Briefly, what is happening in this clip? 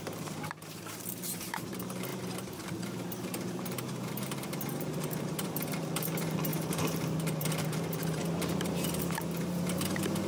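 Off-road vehicle engine running while driving over a rough dirt trail, with sharp knocks and rattles scattered throughout from jolting over bumps.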